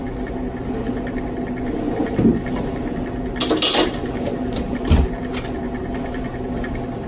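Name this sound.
lab hum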